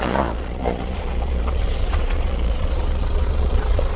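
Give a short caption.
Yamaha motor scooter's engine running while the scooter moves slowly over a dirt road.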